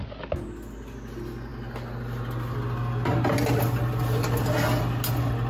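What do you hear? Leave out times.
Metal skillet clattering onto an oven's wire rack as it is set down, with a further click a little later as it settles or the rack moves.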